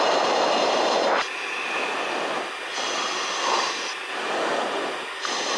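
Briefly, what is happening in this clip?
Breathing into an open headset microphone on an aircraft intercom.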